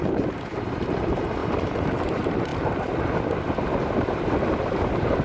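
Steady wind rush buffeting the microphone as a Varla Eagle One dual-motor electric scooter accelerates at full throttle in its top mode, with road noise underneath.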